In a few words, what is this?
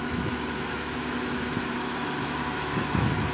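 tractor engine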